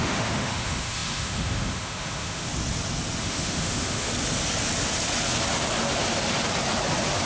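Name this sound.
bus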